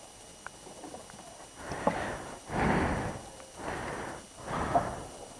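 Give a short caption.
Breathing close to a helmet-mounted microphone.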